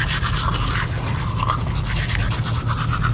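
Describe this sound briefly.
Manual toothbrushes scrubbing teeth, several people brushing at once: a steady, rapid scratchy bristle sound.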